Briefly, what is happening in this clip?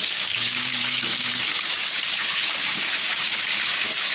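Small mountain stream trickling and splashing over ice-crusted rocks, with water dripping off icicles: a steady hiss of running water full of tiny splashes.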